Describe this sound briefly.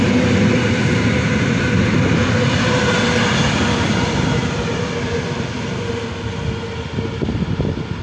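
PKP EN57AL electric multiple unit passing along the platform.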